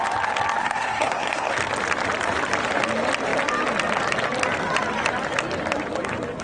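Audience applauding, with shouts and cheering voices over the clapping; the applause thins out near the end.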